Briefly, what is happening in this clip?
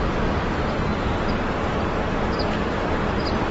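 Steady low rumble of distant city traffic.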